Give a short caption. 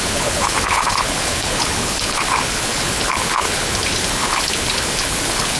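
Underwater sound through a camera housing.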